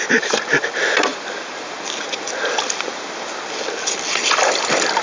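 Water splashing and trickling around a paddled inflatable canoe, with a few short splashes or knocks in the first second or so and a couple more later.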